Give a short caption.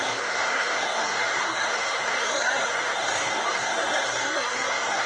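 Forced-air blast driving a homemade aluminium-melting foundry: a steady rush of air roaring through the burning fuel around the crucible, with a few sharp clicks.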